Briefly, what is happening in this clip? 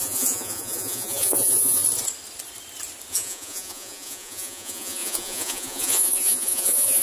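Dry grass of a finch nest rustling and crackling close to the microphone, in uneven bursts as the nest material is handled and pushed aside.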